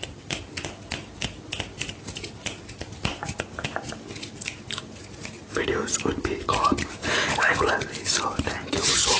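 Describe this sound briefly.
Fast, close-miked hand sounds.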